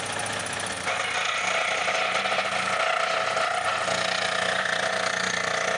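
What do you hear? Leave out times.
Power saw with a thin vertical blade cutting through bamboo wood, a steady mechanical drone.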